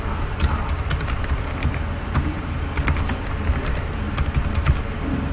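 Typing on a computer keyboard: a run of irregularly spaced key clicks as two words are typed, mostly between about a half and four and a half seconds in.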